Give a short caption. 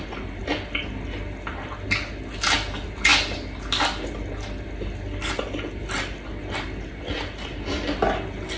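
Close-miked crunchy chewing of crisp raw green vegetables.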